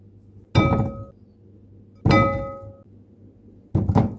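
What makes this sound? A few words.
glass bowl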